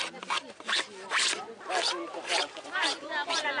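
Dried banana leaf being scraped by hand in short, even strokes, about two a second, as thin green strips curl off the leaf surface in the making of doba. Voices talk faintly underneath.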